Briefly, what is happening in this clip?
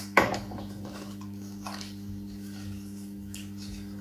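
Paper handling: a cut-out paper flower being folded and pressed onto card, with faint rustles and light taps.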